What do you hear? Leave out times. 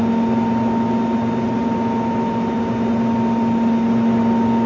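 Helicopter running steadily on the ground, heard from inside the open cabin: an even rushing noise under a steady hum and a fainter, higher whine.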